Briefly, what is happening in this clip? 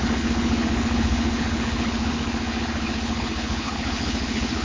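Large vertical band saw running steadily with a constant hum, its blade cutting teak planks; a high hiss from the cut comes and goes as boards are fed through.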